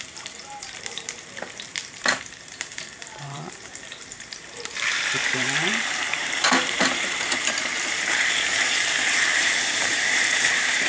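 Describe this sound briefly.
Chopped onion and garlic sizzle softly in hot oil in a pan, with a few clicks.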